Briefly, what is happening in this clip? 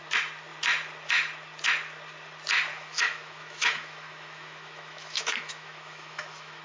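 A kitchen knife chopping a green chili pepper on a wooden cutting board.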